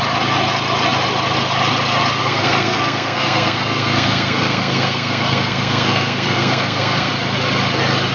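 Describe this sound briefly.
Small engine running steadily, driving a sugarcane juice press while cane stalks are fed through its steel rollers.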